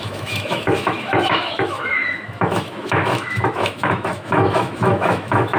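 A hand stone pounding and grinding whole chillies, garlic cloves and cumin on a stone sil (grinding slab): a run of irregular knocks of stone on stone with crushing scrapes between them.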